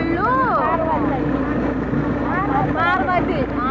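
People talking, their voices coming and going, over a steady low hum.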